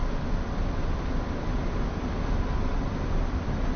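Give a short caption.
Steady flight-deck noise of a Boeing 787 in flight: a low, even rush of airflow and air conditioning, with a faint steady tone above it.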